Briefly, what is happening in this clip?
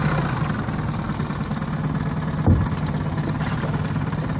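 Boat motor being throttled back.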